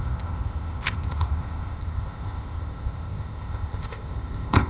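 Sharp plastic click near the end as the air hose's push-to-connect fitting is worked off the air suspension strut's valve, with a few faint clicks about a second in. A steady low rumble runs underneath.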